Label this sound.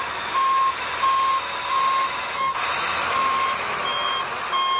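warning alarm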